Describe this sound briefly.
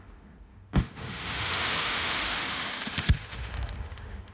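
Aerial fireworks shells bursting overhead.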